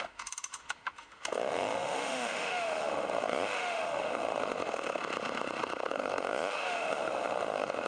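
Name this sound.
chainsaw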